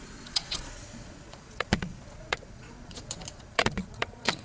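A door and its latch being handled: a string of sharp, irregular clicks and knocks, with heavier knocks about two seconds in and a quick cluster near the end.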